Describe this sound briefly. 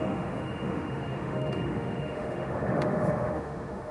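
Boeing 777-300ER's twin GE90 turbofan engines rumbling at climb power as the airliner passes overhead, with a steady whine running through the rumble. The sound slowly fades as the jet climbs away.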